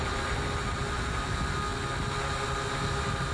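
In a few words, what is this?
drone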